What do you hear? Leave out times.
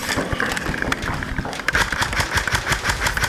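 Airsoft electric guns (AEGs) firing full-auto.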